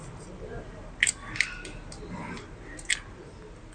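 A few small, sharp clicks of metal tweezers working inside an opened smartphone, two close together a little over a second in and two more about three seconds in, otherwise near silence.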